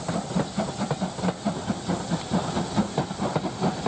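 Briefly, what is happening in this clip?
Two steam locomotives double-heading a train, the leading one a BR Standard Class 5 4-6-0, with rapid, even exhaust chuffs and steam hiss.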